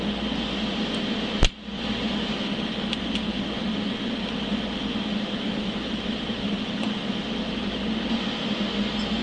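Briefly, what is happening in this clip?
Steady hum and hiss of a TIG welder at work on thin-walled steel tubing.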